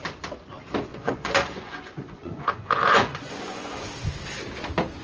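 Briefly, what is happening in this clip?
Wood being knocked and rubbed during carpentry work: a few sharp knocks.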